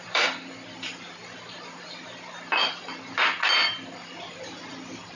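Spoons and tableware clinking against ceramic plates and bowls during a meal: one sharp clink under half a second in, then three more close together in the middle.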